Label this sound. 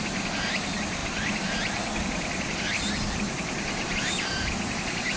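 insects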